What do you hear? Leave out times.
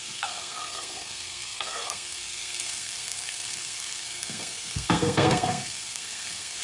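Diced ham, onions and bell peppers sizzling steadily in ghee in a nonstick frying pan.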